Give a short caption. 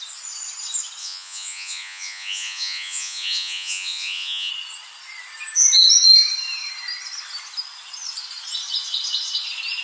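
Several songbirds singing in woodland.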